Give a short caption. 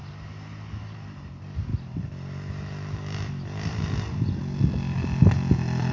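Small Honda kids' dirt bike engine revving.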